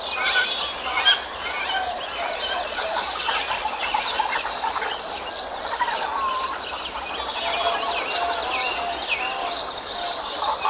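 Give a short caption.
A dense chorus of many birds chirping and calling at once: overlapping short, quick chirps and small rising and falling whistles, continuous throughout.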